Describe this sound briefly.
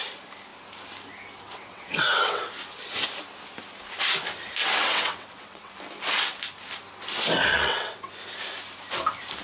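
Scattered clinks and scrapes of a breaker bar and socket worked on a rear brake caliper bracket bolt, mixed with brief rustling, coming at irregular times.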